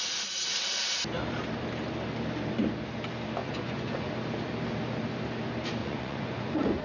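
An aerosol spray can hisses for about two seconds, sprayed into the 1953 Chevrolet cabover's inline six-cylinder engine. The hiss cuts off and a steady low mechanical drone from the engine takes over, with a couple of short clanks and knocks.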